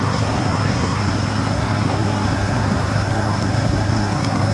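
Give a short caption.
An engine idling with a steady low hum, over a faint, steady high-pitched whine.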